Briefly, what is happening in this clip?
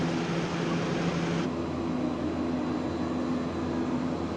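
Instant noodle production line machinery running: a steady mechanical hum and whir from the dough mixers and noodle-sheet rolling machine.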